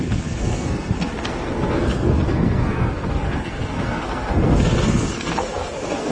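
Mountain bike riding fast down a rocky gravel trail: wind rushing over the microphone, tyres rolling over loose stones, and scattered clicks and rattles from the bike.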